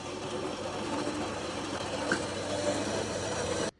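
Horizontal metal-cutting band saw running with its blade cutting a notch into steel rebar: a steady running and cutting noise that stops abruptly near the end.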